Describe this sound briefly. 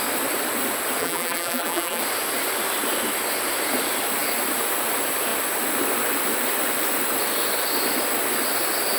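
Steady rush of flowing river water, with a constant high-pitched insect drone and a fainter insect trill that comes and goes above it.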